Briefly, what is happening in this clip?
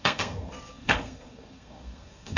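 Juggling balls rolled back and forth along a wooden lane board and stopped and pushed off by hand at its ends, each catch or release giving a short wooden knock.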